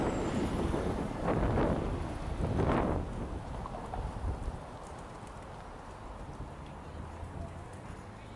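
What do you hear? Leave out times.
City street traffic.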